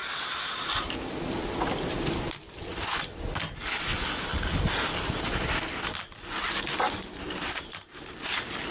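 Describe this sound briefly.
Fingerboard tricks on wooden ramps and boxes: small wheels rolling and scraping, with many sharp clacks of the little deck popping and landing on wood. A low steady rumble joins in past the midpoint.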